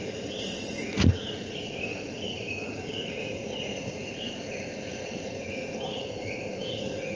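One sharp knock about one and a half seconds in, over a faint background of repeated high chirps and a steady low hum.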